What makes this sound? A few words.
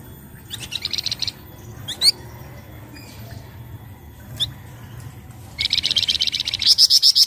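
flycatcher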